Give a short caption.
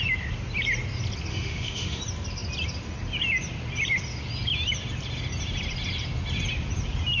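A chorus of songbirds chirping and singing, many short quick notes overlapping, over a steady low rumble.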